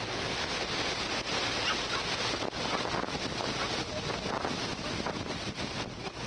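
Wind buffeting the microphone over the steady rush of sea water past a motor ship under way, with a few brief high chirps.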